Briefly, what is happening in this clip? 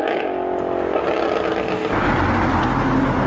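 Supercar engines accelerating hard, one car after another: the engine note climbs steeply in pitch, drops back at each gear change and climbs again, with a deep low rumble in between.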